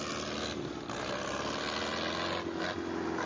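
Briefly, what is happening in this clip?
Indofarm tractor's diesel engine working hard under load.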